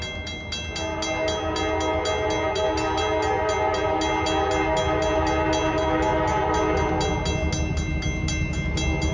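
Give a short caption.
Diesel freight locomotive air horn sounding for a grade crossing as the train approaches, in several blasts.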